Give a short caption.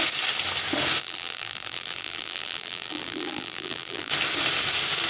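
Chopped onions sizzling in hot oil with whole spices in an aluminium kadai: a loud, steady frying hiss that starts suddenly as the onions go into the pan.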